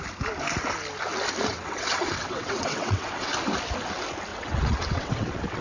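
Water splashing as a person swims in the sea, arms striking the surface with short, irregular splashes.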